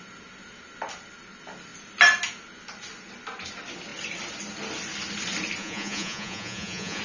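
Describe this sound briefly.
Dishes and utensils clattering in a kitchen, about seven sharp knocks.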